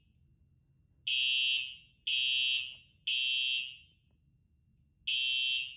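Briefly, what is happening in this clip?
Fire alarm horns sounding in a temporal three pattern: three loud blasts, a pause.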